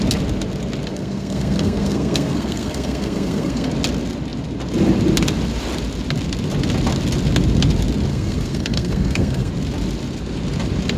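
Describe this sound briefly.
Rain falling on a car's windshield and body, heard from inside the cabin, with the hiss of tyres on wet asphalt and a low engine hum; individual drops tick on the glass.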